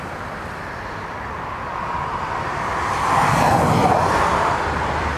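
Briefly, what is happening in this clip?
Distant jet engines of a taxiing airliner heard through gusting storm wind.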